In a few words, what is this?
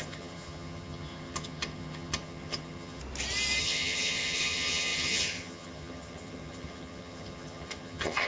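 electric screwdriver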